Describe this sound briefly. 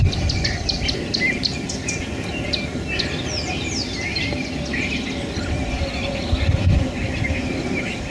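Mixed wild birdsong, many short chirps and whistles overlapping.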